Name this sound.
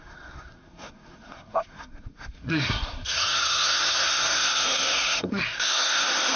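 power drill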